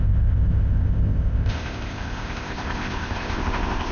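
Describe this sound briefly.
A moving SUV.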